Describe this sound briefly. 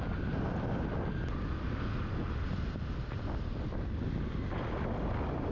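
Wind buffeting the microphone of a motorbike riding through rain: a steady, deep rush.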